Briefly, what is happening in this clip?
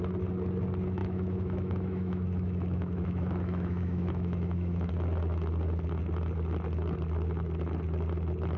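Motorcycle engine running steadily while riding in traffic, over a constant rush of wind and road noise.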